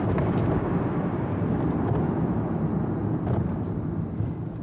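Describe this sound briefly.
Road, tyre and engine noise inside the cabin of a 2007 Lexus ES 350 slowing to a stop under braking, fading steadily as the car loses speed, with no squeal or grinding from the brakes.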